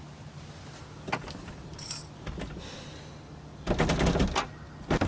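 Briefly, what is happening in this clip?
A front door's metal thumb-latch handle pressed and rattled.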